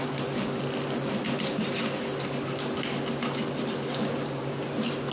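Knife cutting into a whole little tunny behind the head on a wooden cutting board: faint, irregular clicks and crackles of the blade working through skin and flesh, over a low steady hum.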